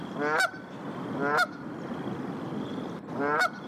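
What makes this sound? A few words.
goose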